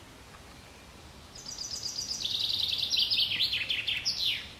Приокский р-н, Нижний Новгород, Нижегородская обл., Россия - sol 1
Nizhegorodskaya oblast', Russia, 4 June 2016